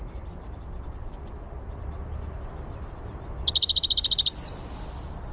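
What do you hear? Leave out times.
European goldfinch singing in short bursts of high, rapid twittering trills and quick downward-sliding notes.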